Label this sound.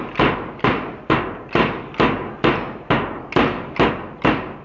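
drill dumbbells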